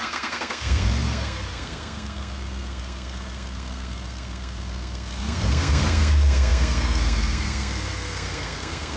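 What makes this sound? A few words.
car engine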